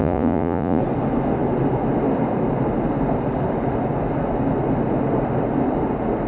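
Steady drone of a motorboat's outboard engine running under way.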